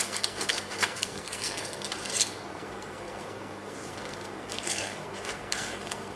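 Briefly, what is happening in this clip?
Scissors cutting through aluminium foil laminated with packing tape: a run of quick, crisp snips with the foil crackling.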